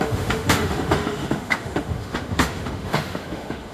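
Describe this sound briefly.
Hiroshima Electric Railway Green Liner articulated tram rolling in over the track points, its wheels clacking in a rapid run of sharp clicks.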